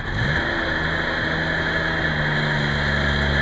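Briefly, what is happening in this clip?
Steady background noise with one sharp click.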